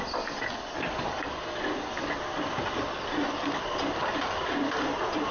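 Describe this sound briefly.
Narrow-gauge saddle tank steam locomotive 'Edward Thomas' moving off slowly.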